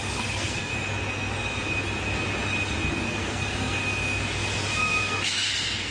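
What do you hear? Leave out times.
Handheld gas torch hissing steadily as its flame heats a knife blade's edge to a glowing red, with a steady low hum and a thin high whine beneath it.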